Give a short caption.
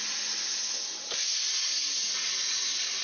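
CNC plasma cutter's torch arc hissing steadily as it cuts 2 mm sheet, with about seven brief breaks where the arc stops and the torch moves to start the next hole or contour.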